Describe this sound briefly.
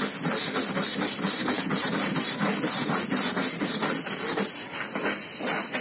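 Stiff-bristled hand scrub brush scrubbing a camper van's roof in quick repeated back-and-forth strokes.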